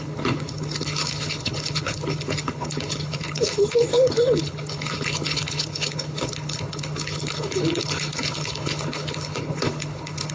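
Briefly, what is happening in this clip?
Wire balloon whisk beating a thick egg-yolk and flour sponge-cake batter by hand in a plastic bowl: fast, irregular clicking and tapping of the wires against the bowl.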